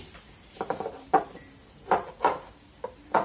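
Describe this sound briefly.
A run of sharp clinks and knocks of china, a cup handled and set against the counter.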